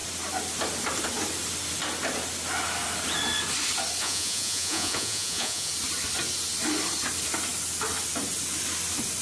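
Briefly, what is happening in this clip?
Semi-automatic multicore cable connector housing inserting machine running through its cycle: a steady hiss with short louder bursts of hissing.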